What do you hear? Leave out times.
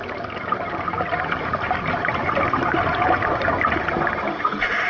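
Scuba diver breathing through an Ocean Reef integrated full-face mask, heard underwater: a steady bubbling rumble of exhaled air.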